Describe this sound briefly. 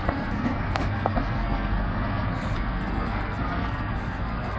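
ET22 electric locomotive coupled to an SM42 diesel shunter, running light and pulling away at low speed: a steady low rumble that fades slowly as the locomotives recede.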